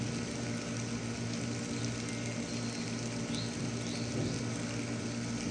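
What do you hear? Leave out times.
A steady low rumble with a faint hum in it, and a few faint short high chirps.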